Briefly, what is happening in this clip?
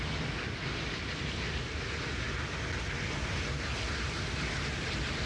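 GCR Director class 4-4-0 steam locomotive working a train under steam, its exhaust from the chimney making a loud, steady roar with running noise.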